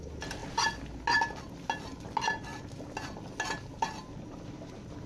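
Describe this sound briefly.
Metal spoon and lid clinking against a metal cooking pot as curry is stirred.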